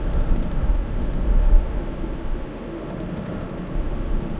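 Computer mouse clicking in quick runs, about eight rapid clicks at the start, a few more around a second in, another quick run past the three-second mark and a couple near the end.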